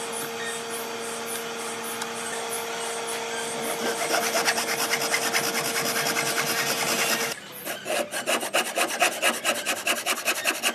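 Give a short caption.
A tool abrading wood with fast, even strokes, as in rasping or sanding, with a steady hum underneath in parts and a few brief breaks.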